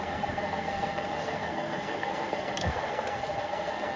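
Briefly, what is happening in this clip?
A steady mechanical hum from a machine running.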